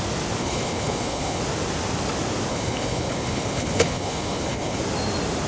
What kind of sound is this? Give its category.
Soundscapes > Nature